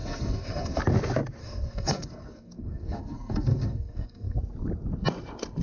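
Sharp knocks and clatter of gear against the hull of a small skiff, over rustling and handling noise. The loudest knock comes about two seconds in, and a quick run of four knocks follows a little after five seconds.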